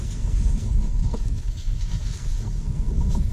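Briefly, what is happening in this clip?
Wind buffeting the microphone as a steady low rumble, with the swish of dry prairie grass as someone walks through it and a few faint short ticks.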